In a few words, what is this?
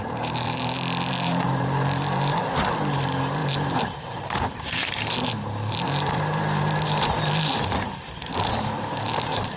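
jet ski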